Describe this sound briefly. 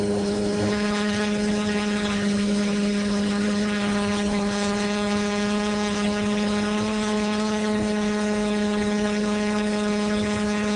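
Quadcopter's electric motors and propellers running with a loud, steady buzzing hum, heard close up from its onboard camera.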